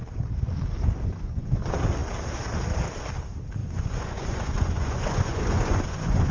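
Wind buffeting the microphone of a skier's moving camera, with the hiss and scrape of skis running on hard-packed piste snow; the hiss steps up about one and a half seconds in and grows louder as speed builds.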